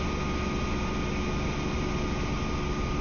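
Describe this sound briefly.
Bell 47 helicopter in flight: piston engine and main rotor running steadily, with a constant whine over dense low noise, heard from outside the open bubble cockpit with wind on the microphone.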